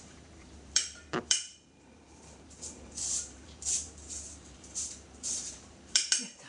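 Chopped onion being scraped out of a stainless steel strainer-bowl into a metal saucepan: repeated short metal-on-metal scrapes, about two a second, with a few sharp clinks of the strainer against the pan, the loudest around a second in and near the end.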